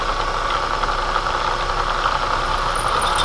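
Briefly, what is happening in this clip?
Milling machine spindle running with a drill bit cutting into a broken steel bolt stuck in a cast iron part.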